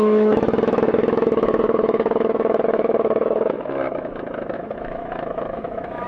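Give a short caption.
Rally cars passing one after another at full throttle on a tarmac stage.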